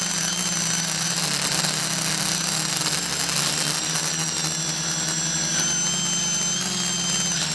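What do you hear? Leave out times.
Small multirotor drone's electric motors and propellers whirring steadily, with a high whine that steps up and down in pitch now and then as the throttle changes.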